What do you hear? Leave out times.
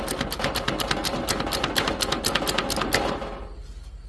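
Slap Chop plunger-style food chopper being pumped rapidly on onion on a plastic cutting board.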